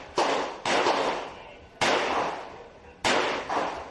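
Revolver shots fired during a timed shooting stage: five shots in irregular spacing, a quick pair, a single shot, then another quick pair, each with a short ringing echo.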